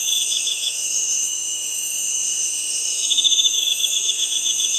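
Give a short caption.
Night chorus of several singing insects.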